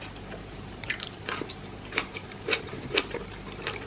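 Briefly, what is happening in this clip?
Close-miked eating: biting into crispy fried chicken, the breaded coating crunching, with chewing in between.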